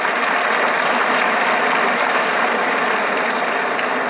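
Audience applause, a steady patter of many hands clapping, held at an even level.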